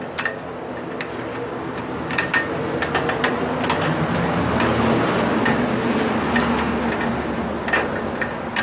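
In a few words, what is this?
power drill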